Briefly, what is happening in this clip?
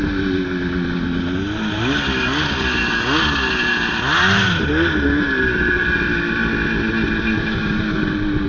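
Snowmobile engine running and revving, its pitch rising and falling again and again as the throttle is worked.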